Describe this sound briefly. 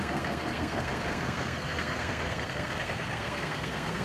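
Several vintage farm tractors driving past one after another, their engines running steadily with an even chugging beat.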